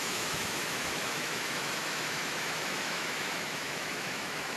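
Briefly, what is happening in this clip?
Small waterfall pouring down a rock face into a plunge pool.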